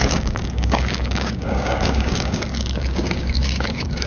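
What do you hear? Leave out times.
Irregular rustling and crinkling with scattered small clicks: handling noise from a camera carried by hand while walking.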